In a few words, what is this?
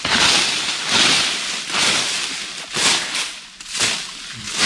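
leaf sweeping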